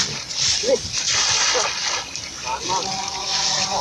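A cast net landing on the lake water with a brief, soft splash near the start, followed by faint voices.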